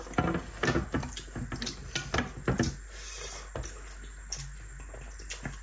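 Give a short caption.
Close-up mouth sounds of eating rice with kinema (fermented soybeans) by hand.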